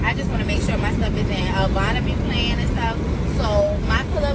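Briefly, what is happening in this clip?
Steady low road and engine rumble inside a moving car's cabin, with a woman's voice over it.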